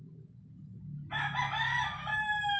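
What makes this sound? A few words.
rooster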